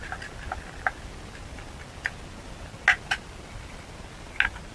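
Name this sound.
screwdriver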